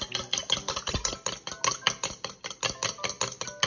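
Chopsticks beating eggs in a stainless steel bowl: quick, even clicking of the sticks against the metal, about seven strokes a second, stopping near the end.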